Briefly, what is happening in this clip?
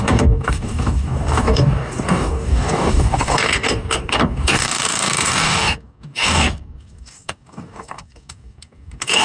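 Wrenches working on the Jeep Wrangler JL's 18 mm upper control arm bolts: ratchet clicking and metal-on-metal clatter.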